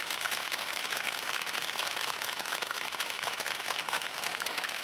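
Crowd applauding: a steady, dense patter of many hands clapping.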